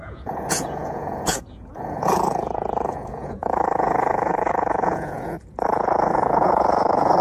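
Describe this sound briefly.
Puppies growling in long, rough stretches with short pauses while tussling over a bone.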